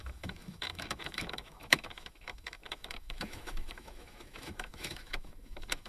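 Gloved hands working behind a 1992–95 Honda Civic's plastic dash panel, pushing a small switch out from behind: scattered small plastic clicks, knocks and rubbing, with one sharper click about one and a half seconds in.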